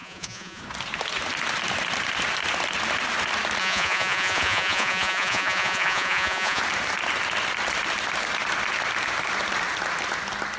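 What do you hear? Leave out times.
Audience applause, many hands clapping.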